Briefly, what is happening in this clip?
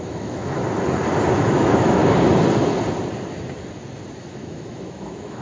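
Ocean surf.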